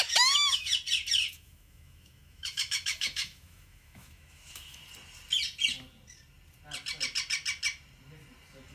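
Indian ringneck parakeet calling: a short squawk, then a string of rising-and-falling squawks, then several bursts of fast repeated harsh notes, about nine a second.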